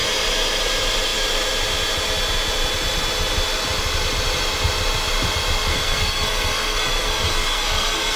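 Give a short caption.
Simulated tank engine sound from the Torro Leopard 2A6 RC model's sound unit, idling steadily: a low uneven rumble with a hiss and several constant whining tones, coming out of the model's small speaker.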